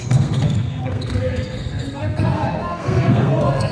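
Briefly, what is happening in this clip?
A basketball bouncing on a wooden court in a large, echoing sports hall, under near-constant talking from people close by.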